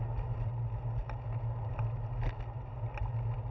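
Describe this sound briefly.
Steady low rumble of wind and road vibration picked up by a handlebar-mounted GoPro Hero 4 on a bicycle rolling along a concrete path, with scattered sharp clicks and knocks.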